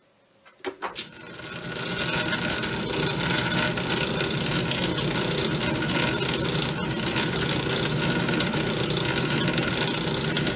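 Atlas 618 six-inch lathe switched on with a couple of clicks about half a second in, its motor coming up to speed and then running steadily through the back gear at its slowest spindle speed, about 54 RPM, geared for cutting threads.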